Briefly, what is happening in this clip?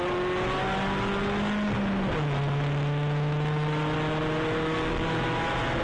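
Rally car's engine heard from inside the cabin, driven hard on a special stage: the engine note climbs under acceleration and drops at each gear change or lift, several times over, with constant road and tyre noise underneath.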